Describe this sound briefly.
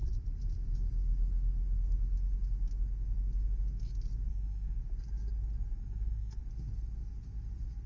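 Driving noise of a 2007 Mercedes ML320 CDI on the move, heard from inside the cabin: a steady low rumble of the 3.0-litre V6 turbo-diesel and the tyres on the road.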